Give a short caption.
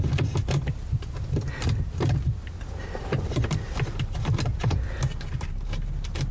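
Socket wrench clicking and small metal clinks in irregular runs as nuts are worked loose on a Rover P5B's gear lever housing, over a low steady hum.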